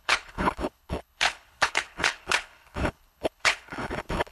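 A series of seven sharp cracking clicks at irregular intervals, each dying away quickly, with a close cluster of four in the middle.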